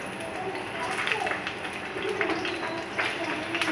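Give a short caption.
Potato pieces sizzling faintly in a little oil on a tawa, with a few soft taps as more pieces are set down on the pan.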